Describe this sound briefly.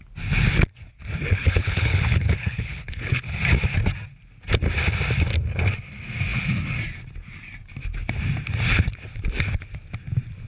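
Snow shovel scooping and throwing deep snow, heard through a camera mounted on the shovel.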